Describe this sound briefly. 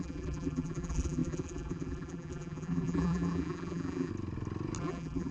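ATV engine running continuously while being ridden, its note shifting now and then.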